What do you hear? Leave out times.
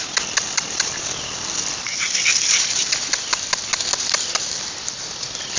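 Dry leaf litter and twigs crackling under puppies' paws as they move about, heard as quick runs of sharp clicks and one louder snap later on.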